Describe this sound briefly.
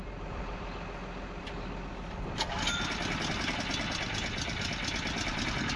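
A large engine running steadily.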